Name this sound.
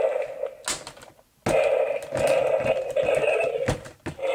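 toy dinosaur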